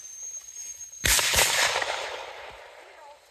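Two gunshots in quick succession, about a third of a second apart, the sound echoing and dying away over the following second or two.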